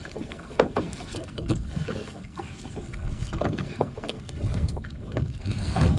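Fishing net being hauled by hand over the side of a small boat: irregular clicks, knocks and rustling of mesh and line against the gunwale, with wind buffeting the microphone.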